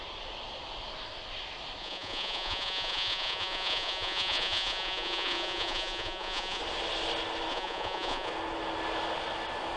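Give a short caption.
Embraer E190's two turbofan jet engines on the landing roll.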